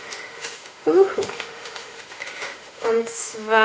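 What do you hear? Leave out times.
Soft clicks and rustles of washi tape being unrolled and handled, with short hissy bits as it peels.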